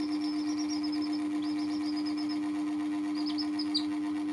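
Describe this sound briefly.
Domestic chicks peeping: runs of short, high calls, each falling in pitch, over a steady low hum.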